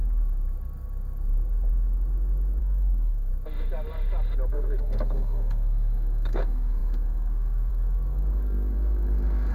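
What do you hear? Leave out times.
Car engine heard from inside the cabin, idling as a steady low drone while the car waits.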